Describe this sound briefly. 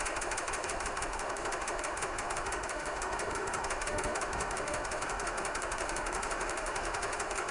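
A key on a clicky desktop keyboard tapped rapidly and evenly over and over, the usual way of trying to catch a PC's BIOS setup prompt during boot, over a steady hum.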